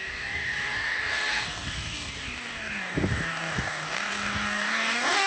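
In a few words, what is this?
nitro RC engine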